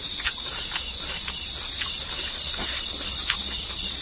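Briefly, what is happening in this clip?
Steady high chirring of crickets or other insects in the background, with scattered short clicks and crunches of someone chewing spicy fried silkworms and rice close to the microphone.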